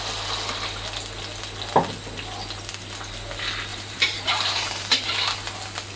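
Beef in soy sauce sizzling in a wok as a cup of water is poured in, then a metal spatula stirring and scraping the pan with scattered short clicks.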